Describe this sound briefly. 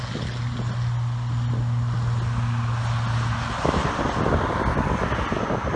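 ATR 72-600 turboprop's Pratt & Whitney PW127M engines and propellers on the runway.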